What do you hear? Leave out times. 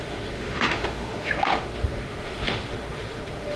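Crushed ice being chewed close to the microphone: a dozen or so irregular short crunches.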